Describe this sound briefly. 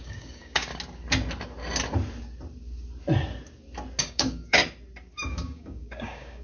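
Hand tools working on the truck's exhaust: irregular metal clicks and clinks of a socket and extension, some ringing briefly, with bursts of ratchet clicking.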